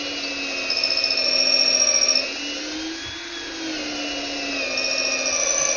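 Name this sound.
cordless drill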